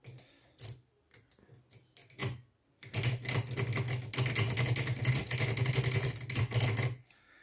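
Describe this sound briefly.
Metal lock picks scraping and clicking in the keyway of an EVVA DPI dimple-pin cylinder lock.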